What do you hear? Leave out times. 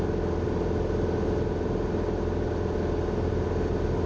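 Grumman Tiger light aircraft's four-cylinder Lycoming engine and propeller running steadily in flight, a constant drone heard from inside the cockpit.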